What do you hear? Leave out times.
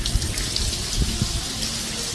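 A hailstorm with heavy rain: many scattered sharp ticks of hailstones and drops striking over a steady hiss.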